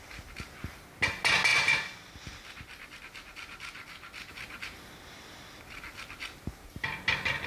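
Ginger slices crackling faintly in hot oil in a stainless steel wok. Lemon zest is grated in quick scratchy strokes, loudest about half a second in and again near the end.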